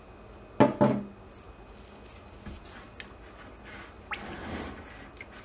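Two sharp knocks close together about half a second in, as the emptied plastic lye-solution bucket is set down on the table. A brief wet swish follows near the middle as a gloved hand works the oils and lye solution in a plastic bowl.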